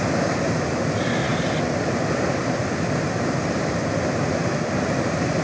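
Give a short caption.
Steady, unbroken rush of a large waterfall pouring off a cliff into the sea.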